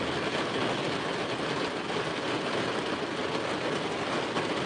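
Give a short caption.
Heavy rain beating steadily on the roof of a car, heard from inside the cab.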